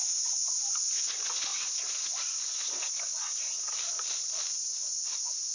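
Steady high-pitched drone of insects, with scattered clicks and short chirps over it.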